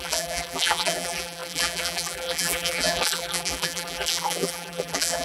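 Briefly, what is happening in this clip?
Close-miked chewing with many sharp crunchy and wet mouth clicks.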